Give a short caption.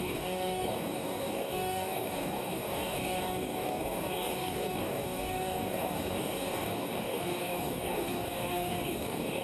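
Radio-controlled model airplane's motor and propeller running at a steady pitch in cruising flight, heard from a camera on the plane, with airflow rushing over the microphone.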